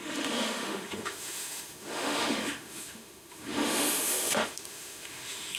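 Dresser drawers sliding open and shut on their runners a few times, the last one shutting with a sharp knock about four and a half seconds in.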